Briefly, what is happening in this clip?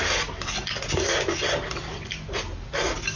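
Close-up eating sounds: utensils clicking and clinking against dishes many times at an irregular pace, with chewing and mouth noises between.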